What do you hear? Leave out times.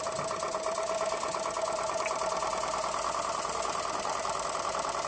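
A 40-year-old toy stationary steam engine running, its cylinder chuffing in a fast, even rhythm as it works through the last of its steam.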